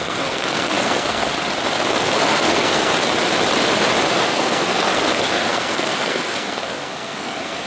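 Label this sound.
rain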